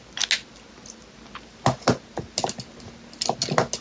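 A few small clicks and taps, the sharpest about half a second in: a plastic gel pen being capped and laid down among the other pens on the cutting mat.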